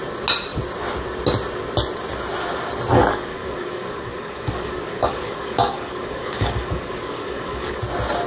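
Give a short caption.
A metal fork clinking and scraping against a bowl while breaking up firm, drained cheese curds, in a series of irregular sharp clinks.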